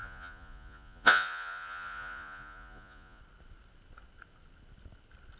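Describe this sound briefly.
Handgun shots, each with a short echoing tail.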